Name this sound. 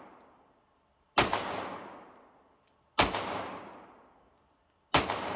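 pistol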